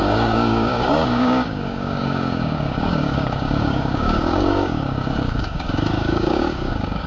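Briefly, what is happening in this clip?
Husqvarna FC450 dirt bike's single-cylinder four-stroke engine under way, its pitch rising and falling again and again as the throttle is worked on a trail ride. Short clattering knocks from the bike over rough ground come through now and then.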